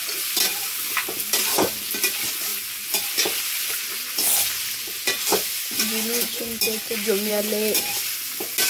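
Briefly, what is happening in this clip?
Chicken pieces sizzling in a black iron kadhai over a wood fire, with a steady frying hiss. A metal ladle stirs and scrapes them, and its repeated sharp knocks and scrapes on the pan come at an uneven rhythm.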